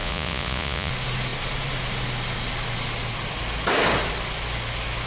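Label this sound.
cartons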